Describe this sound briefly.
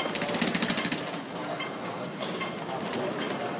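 Small wheeled suitcase rolled over a tiled floor.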